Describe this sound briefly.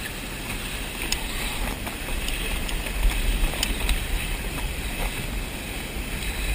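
Wind buffeting the microphone and water around a small boat's hull, a steady uneven rumble and hiss, with a few faint clicks scattered through it.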